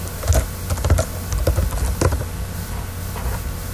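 Typing on a computer keyboard: about six separate keystrokes, unevenly spaced.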